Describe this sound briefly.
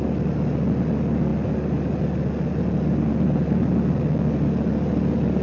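Kitfox light aircraft's engine and propeller running steadily in flight, a constant drone heard from inside the cockpit.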